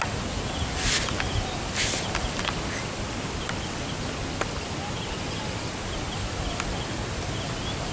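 Steady high-pitched drone of insects, with a few sharp clicks scattered through it.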